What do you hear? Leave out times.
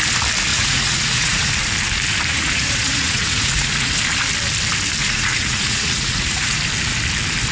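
Fish pieces deep-frying in hot oil in a round-bottomed metal pan: a steady sizzle with no pause.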